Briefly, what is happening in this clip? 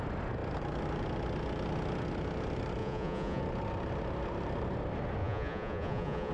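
Go-kart engine running steadily, its pitch slowly rising and falling as the kart speeds up and slows through corners, over a heavy low rumble.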